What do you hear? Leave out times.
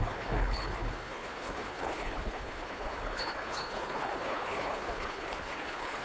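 Steady hiss of distant sea surf washing along the rocky shore.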